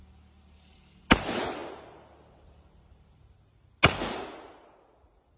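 Two rifle shots from an AR-15-style rifle, about a second in and again near three and a half seconds in, each followed by an echo that fades over about a second.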